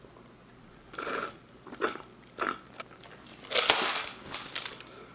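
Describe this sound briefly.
Drink sucked up through a straw from a plastic cup.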